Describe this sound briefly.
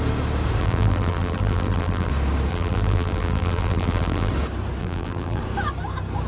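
Tour boat's engine running steadily with a low hum as the boat moves along the river.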